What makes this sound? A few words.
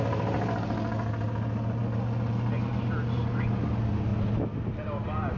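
car engine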